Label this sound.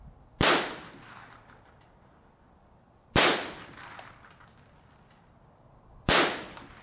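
rifle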